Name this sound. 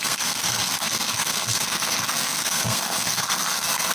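frying food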